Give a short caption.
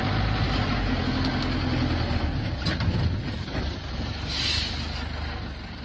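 Engine of a loaded six-wheel logging truck running steadily as it crawls over a muddy forest track.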